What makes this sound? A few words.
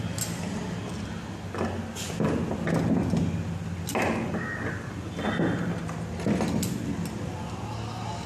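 bangles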